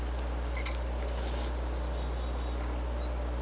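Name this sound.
bird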